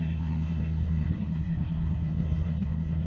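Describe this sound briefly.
Mercury outboard motor running steadily at low speed, a constant low hum with no changes in pitch.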